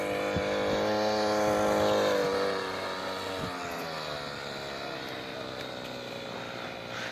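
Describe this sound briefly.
Small petrol trimmer engine driving an outboard propeller attachment on an inflatable boat, running steadily with a clear engine tone.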